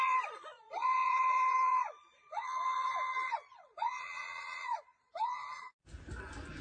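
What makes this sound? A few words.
scream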